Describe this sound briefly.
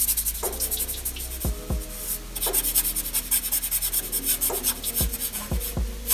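A black felt-tip marker scratching on paper in a series of short, irregular strokes as a dark shadow is filled in.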